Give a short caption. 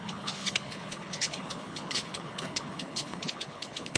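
Diesel freight train approaching from a distance.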